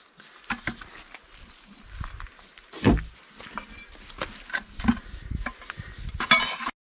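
Scattered knocks, clinks and footstep scuffs on dirt as a cultured stone sill cap is picked up and set across a mortar bucket, with the loudest knock about two and a half seconds in.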